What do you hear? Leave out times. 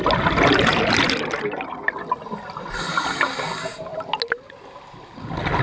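Scuba diver breathing through a regulator underwater: a short hissing inhale.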